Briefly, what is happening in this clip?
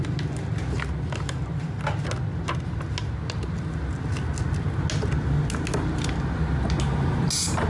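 Irregular small plastic clicks and ticks as thin plastic sheets are worked under a tablet's screen to slice through the adhesive holding it, over a steady low hum.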